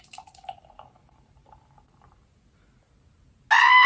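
Milk poured from a plastic bottle into a wine glass, a faint short gurgle in the first second. Near the end a loud goat bleat cuts in.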